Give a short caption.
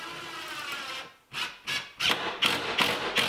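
Cordless drill driving a screw into a wooden cabinet frame.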